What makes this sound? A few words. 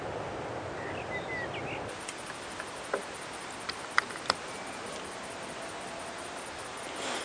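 insect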